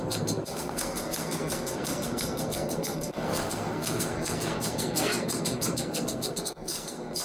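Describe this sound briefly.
Grooming scissors snipping through a dog's coat.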